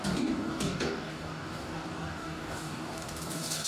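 Plastic-foil trading-card pack wrapper crinkling near the end as a hand picks a pack up off the stack, after a quiet stretch of room tone. A few soft handling noises come in the first second.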